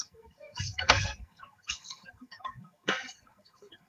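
A few faint, short clicks and soft ticks, separated by near silence, with the two clearest about a second in and about three seconds in.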